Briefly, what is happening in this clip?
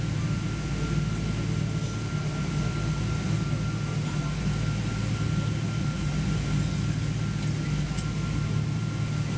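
Steady low cabin hum inside a Boeing 777-200 taxiing in after landing, with a faint steady whine above it.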